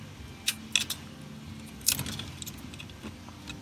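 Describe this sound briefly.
Small plastic clicks and taps as the air-con knob's white plastic switch piece is handled and fitted into its black plastic housing.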